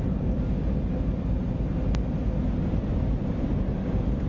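Steady low rumble and rush of an Airbus A320's engines and airflow, heard inside the passenger cabin during the descent, with a single faint click about two seconds in.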